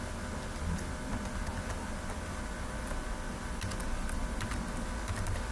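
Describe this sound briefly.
Typing on a computer keyboard.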